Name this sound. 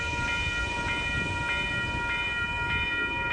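crossing bell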